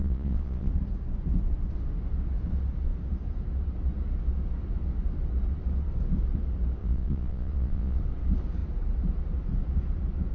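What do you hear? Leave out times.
Commuter train running at speed, heard from inside the passenger car: a steady, loud, low rumble of wheels on rail.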